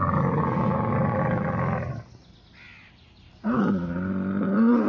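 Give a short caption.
Two long, loud animal calls.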